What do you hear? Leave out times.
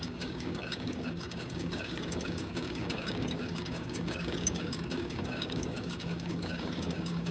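Antique Coffield electric washing machine running: a steady motor hum with dense, fast mechanical clatter over it.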